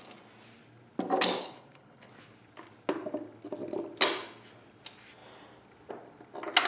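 Steel bolts and washers clinking as they are handled and pushed through holes in wooden frame boards: a series of sharp metallic clinks, some ringing briefly.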